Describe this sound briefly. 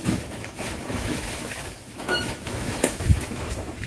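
Rustling and scraping of dry potting media being handled.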